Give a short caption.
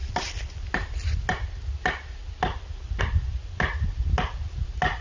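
Gerber knife being batoned through firewood.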